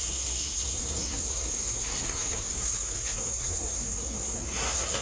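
Steady, high-pitched chorus of insects in late-summer weeds. Near the end, rustling and footsteps through the brush start up.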